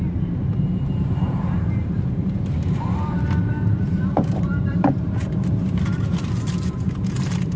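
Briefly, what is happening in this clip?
Inside a moving petrol car on a wet road: a steady low drone of engine and tyres in the cabin.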